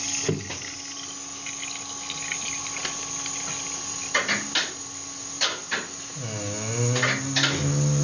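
Small electric filling pump humming steadily as it draws liquid from a funnel into the heating system, over a hiss of pouring liquid and with a few sharp knocks. The hum stops shortly before the end.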